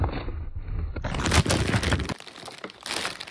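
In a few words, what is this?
plastic bag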